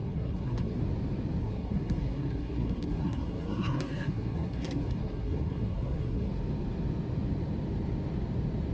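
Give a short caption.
Steady cabin noise of an Airbus A321-231 in descent, heard at a window seat: the even rumble of airflow and its IAE V2500 engines.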